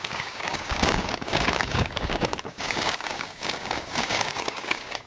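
Brown packing paper crinkling and rustling as it is handled and pulled apart by hand, close to the microphone: a dense, continuous crackle.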